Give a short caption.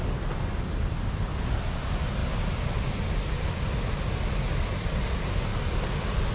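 Water pouring over a river weir: a steady, even rushing.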